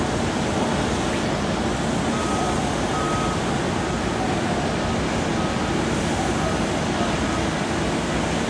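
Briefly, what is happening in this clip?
Caterpillar 320DL excavator's diesel engine running steadily under the continuous din of a construction site.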